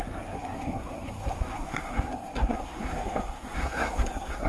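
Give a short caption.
Muffled underwater ambience of a scuba dive: divers' exhaled bubbles gurgling up from their regulators over a low rumble.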